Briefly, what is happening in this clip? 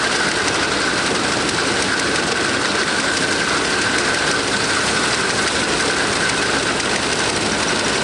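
Nexat combine harvester running steadily while harvesting canola: a continuous machine drone with steady whining tones.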